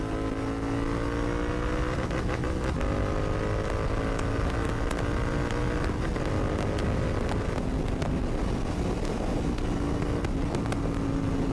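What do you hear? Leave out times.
Royal Enfield Interceptor 650's parallel-twin engine running through a Red Rooster full-system aftermarket exhaust while the motorcycle accelerates on the road. The exhaust note climbs steadily in pitch and drops back a few times.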